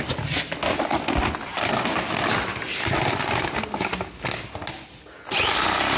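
Kraft-paper flour sack rustling and crinkling as its top is folded and held. About five and a half seconds in, a handheld bag-closing sewing machine starts with a sudden loud, steady run as it stitches the sack shut.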